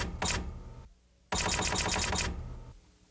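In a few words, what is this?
typewriter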